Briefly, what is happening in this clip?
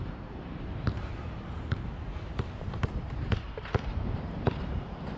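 Nike True Grip basketball bouncing on the court.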